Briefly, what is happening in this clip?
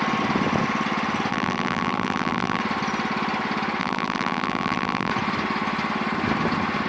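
Engine of a portable bandsaw sawmill running with the band blade cutting lengthwise through a log.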